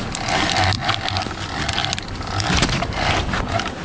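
Boat outboard motors running with a low rumble and wind buffeting the microphone, broken by many short clicks and knocks of the rod and reel being handled.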